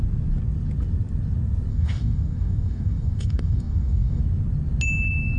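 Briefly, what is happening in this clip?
Low, steady wind rumble on the microphone, with a few faint clicks.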